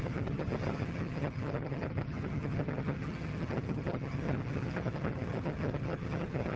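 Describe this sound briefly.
Cessna 172 floatplane's propeller engine running at cruise power, with wind rushing over the outside microphone.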